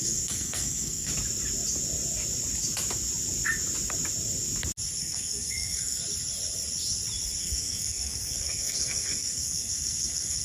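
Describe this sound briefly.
Jungle insect chorus: a steady, high-pitched drone.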